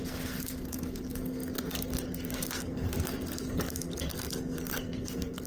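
Crinkly foil ball toy crackling in irregular little bursts as a kitten mouths and paws at it.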